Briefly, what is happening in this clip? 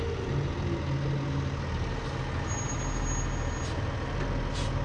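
Heavy diesel engine of hay-loading equipment running steadily, its pitch rising and falling now and then as it works.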